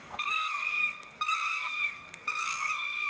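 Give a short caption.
Excited chimpanzees calling loudly.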